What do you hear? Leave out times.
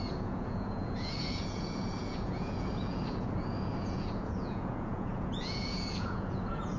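Birds calling repeatedly.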